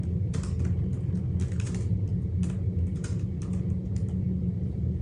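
Typing on a computer keyboard: irregular key clicks, a few a second, over a low steady hum.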